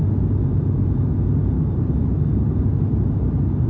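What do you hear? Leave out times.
Steady cabin drone of a turboprop airliner's engines and propellers, deep and unchanging.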